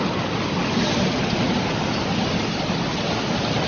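Steady indoor ambience of a large store: an even rushing hiss and hum with no distinct events.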